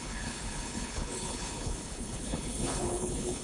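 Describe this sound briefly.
CrossCountry HST departing.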